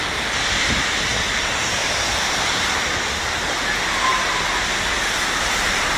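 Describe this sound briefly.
Steady rushing noise of a wet city street: traffic tyres hissing on the rain-soaked road, with wind buffeting the microphone.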